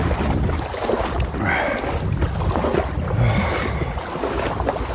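Wind buffeting the microphone with a steady low rumble, over the slosh of shallow sea water stirred by someone wading through it.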